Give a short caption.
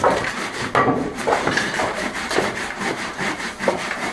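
Wooden ceiling beams being scrubbed and wiped by hand during acid cleaning: irregular rubbing and scraping on the wood, with scattered knocks and clicks.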